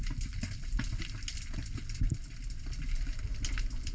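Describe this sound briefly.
Underwater sound on a diving camera.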